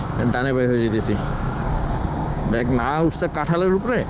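A man speaking two short phrases over the steady low rumble of a Yamaha MT-15 motorcycle being ridden in traffic, engine and wind noise mixed together.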